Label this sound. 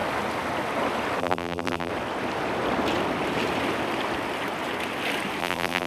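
waves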